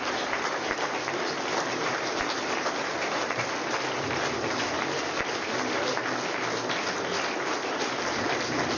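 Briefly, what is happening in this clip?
Long, steady applause from a large standing audience in a hall, a standing ovation after a speech.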